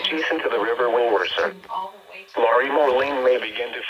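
A weather radio receiver reading out a flood warning through its small speaker, with a short pause about halfway.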